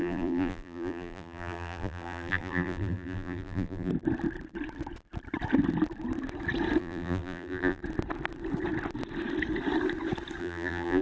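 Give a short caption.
Sea water heard through a camera submerged while its holder swims: a muffled, continuous, uneven sloshing and gurgling with frequent short knocks.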